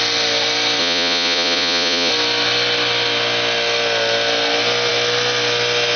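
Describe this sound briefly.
Super stock two-wheel-drive pulling truck's engine, breathing through open exhaust stacks, running at full throttle under the load of the sled.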